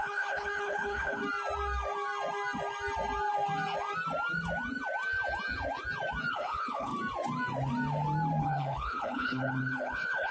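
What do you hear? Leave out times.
Ambulance siren wailing on the responding vehicle, each cycle rising quickly, holding briefly.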